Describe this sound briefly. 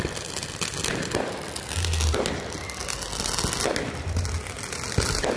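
A ground-launched consumer fireworks cake firing shot after shot: about eight sharp bangs at irregular intervals, with crackling in between.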